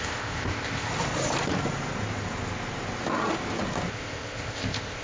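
Handling noise from a CRT TV chassis board and its wires being moved by hand: several sharp knocks and clicks, the loudest about one and a half seconds in, and a short rustle a little past the middle, over a faint low hum.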